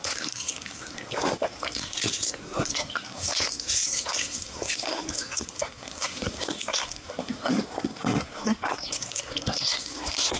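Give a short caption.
Close-miked eating sounds: chewing and wet mouth smacks, with the squish of rice and curry gravy being mixed and kneaded by hand, making a steady run of irregular short clicks and smacks.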